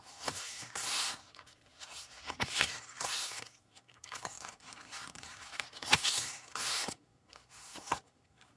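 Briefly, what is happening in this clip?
Sheets of printed paper and card (postcards and ruled memo sheets) handled and shuffled, sliding and rustling against one another in repeated bursts.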